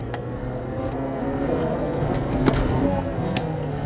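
Competition car's engine heard from inside the cabin, running steadily at speed along a straight, over road and wind noise.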